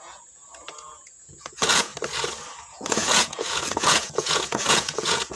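Shallots being sliced on a wooden hand slicer: the wooden pusher is shoved back and forth over the blade in quick rasping strokes, about two a second, starting about one and a half seconds in.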